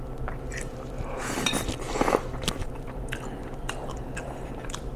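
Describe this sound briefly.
Close-miked eating of instant noodles.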